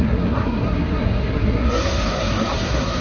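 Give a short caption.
Metra commuter train with bilevel gallery cars, a steady low rumble.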